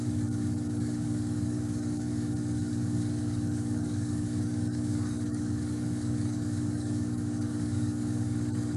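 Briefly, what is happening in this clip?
A steady low hum made of several constant tones, with a few faint ticks now and then.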